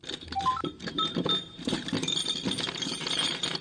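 Loose steel bearing balls clinking and rattling against one another and against the steel rings of a large ball bearing as they are handled and fed into it, with a few short ringing notes in the first second and a half.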